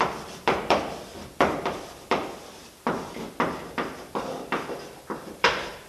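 Chalk writing on a blackboard: a quick series of sharp chalk strokes and taps, about two or three a second, stopping about five and a half seconds in.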